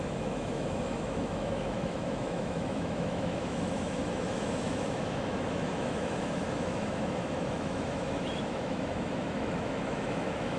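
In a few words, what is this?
jet engine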